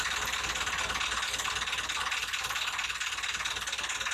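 Boat engine running steadily on a canal, a fast, even chugging with a constant low drone and hiss.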